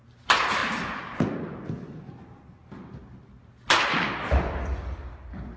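Baseball bat striking a pitched ball twice, about three and a half seconds apart. Each hit is a sharp crack that echoes off the room, followed within a second by a lighter thud.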